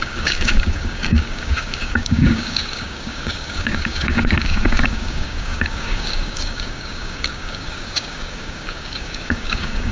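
Shallow river water lapping and splashing against a camera housing at the water's edge, a steady low rumble broken by irregular knocks and splashes, the loudest about four and a half seconds in.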